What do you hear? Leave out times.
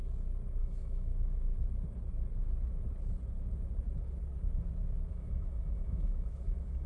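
Steady low rumble of a car rolling slowly, heard from inside the cabin.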